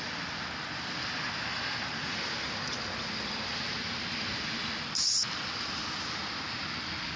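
Steady wind noise on the microphone outdoors, with one short, sharp hiss of noise about five seconds in.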